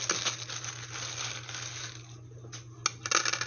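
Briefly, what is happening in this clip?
Clear plastic bag crinkling and rustling as it is handled.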